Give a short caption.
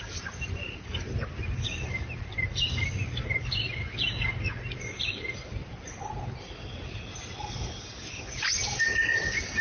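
Birds chirping and calling over forest ambience.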